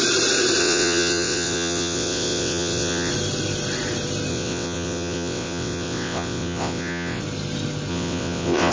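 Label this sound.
tadka sizzle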